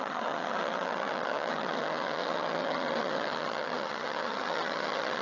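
Semi-truck with a dry-van trailer driving along a multi-lane road: a steady rush of engine and tyre noise that grows a little louder near the end as it comes closer.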